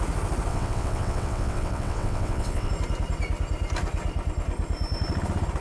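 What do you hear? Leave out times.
Royal Enfield Bullet 500 EFI's single-cylinder engine running steadily under way, its note changing a few times.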